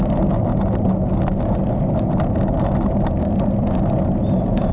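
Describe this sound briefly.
Steady loud rumble of a bicycle ride heard from a bike-mounted camera: wind on the microphone and tyres rolling over hardpack gravel, with faint scattered ticks.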